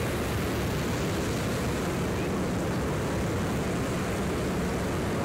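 Loud, steady roar of ocean surf breaking at the shoreline, mixed with wind rumbling on the microphone.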